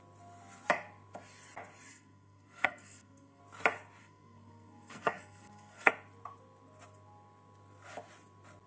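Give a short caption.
Chef's knife chopping raw potato into cubes on a plastic cutting board.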